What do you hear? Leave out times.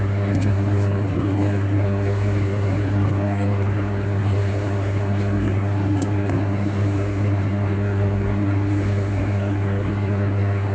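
A steady low hum.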